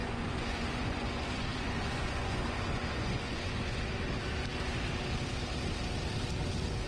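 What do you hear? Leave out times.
Tractor diesel engine running steadily at close range.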